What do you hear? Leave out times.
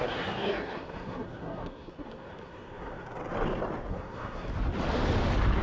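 Skis scraping and hissing over packed, chopped-up snow through a run of turns.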